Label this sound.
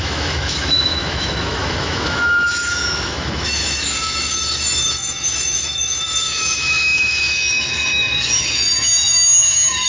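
freight train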